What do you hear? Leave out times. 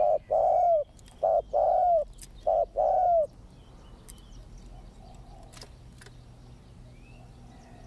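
Spotted dove cooing loudly.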